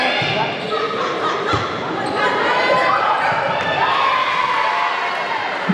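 Volleyball rally in a gymnasium hall: players and spectators shouting and cheering throughout, with a sharp smack of the ball being struck about one and a half seconds in.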